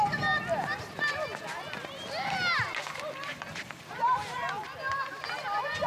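Children's high voices calling and shouting to one another during a field hockey game, with a single sharp crack of a hockey stick striking the ball about halfway through.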